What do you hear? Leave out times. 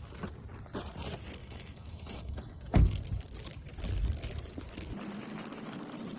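Close rustling and crackling handling noise on a handheld phone microphone in the wind.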